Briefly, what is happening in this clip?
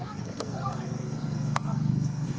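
Pickleball paddles striking a plastic pickleball in a rally: several sharp pops.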